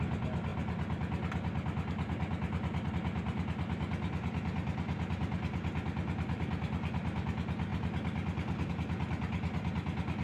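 A small boat's engine running steadily at an even pace, with a fast, regular chugging pulse.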